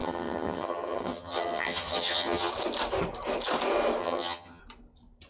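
Foil wrapper of a trading-card pack crinkling and crackling as it is torn open by hand. It stops about four and a half seconds in.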